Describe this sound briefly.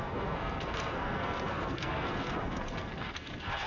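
Mountain bike descending a rocky gravel trail: a steady low rumble of wind on the microphone, with the tyres crunching over loose stones and the bike rattling in frequent sharp clicks and knocks.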